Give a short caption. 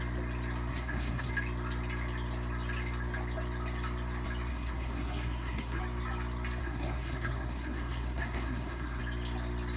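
Aquarium filter running: a steady low hum with water trickling and dripping.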